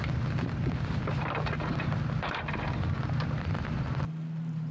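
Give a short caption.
Light rain pattering on a canvas tent, with scattered sharp taps and knocks.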